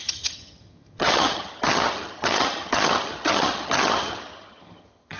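Handguns drawn with a few light clicks, then six pistol shots about half a second apart, each ringing out and dying away, fired by two shooters side by side.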